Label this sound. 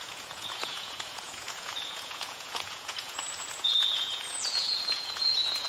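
bird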